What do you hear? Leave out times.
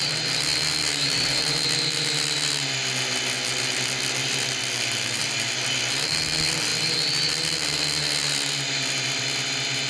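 Syma X1 quadcopter's four small electric motors and propellers running in flight, a steady buzzing whine picked up by a camera mounted on the craft itself.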